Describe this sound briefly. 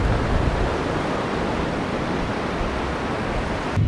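Ocean surf and wind noise on the microphone.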